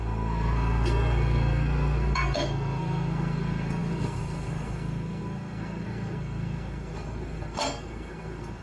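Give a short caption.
Dishes clinking against stainless steel plates and a bowl.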